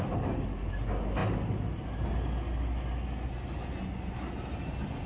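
Low, steady diesel engine rumble of heavy vehicles rolling off a ferry, with a single knock about a second in.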